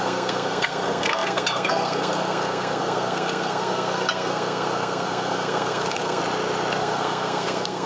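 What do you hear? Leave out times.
An engine running steadily.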